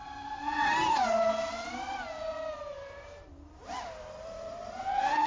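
Drone flying past twice, its high motor-and-propeller whine swelling as it approaches and falling in pitch as it goes by, about half a second in and again near the end. There is a quick burst of throttle just after the middle.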